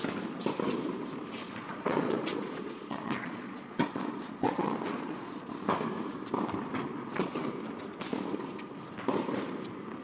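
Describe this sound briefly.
Tennis balls being struck by rackets and bouncing.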